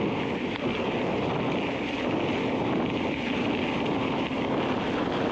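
Steady wind rush over the microphone of a bike-mounted camera, mixed with the hum of wide plus-size tyres rolling fast on a hard-packed gravel road, as the bike runs downhill at speed.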